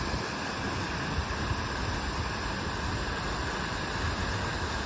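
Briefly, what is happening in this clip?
Fountain jets splashing steadily into a pond, a constant even hiss of falling water.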